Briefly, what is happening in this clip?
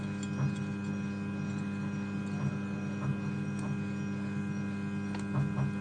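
Hot air rework station running with a steady hum in several tones while it heats the phone's logic board to desolder the damaged SIM connector.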